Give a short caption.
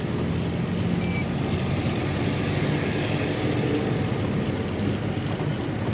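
Truck engine running steadily while driving, heard from inside the cab over road noise.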